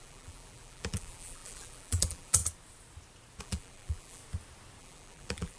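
Computer keyboard keys and mouse buttons clicking: a dozen or so short, separate clicks at irregular intervals.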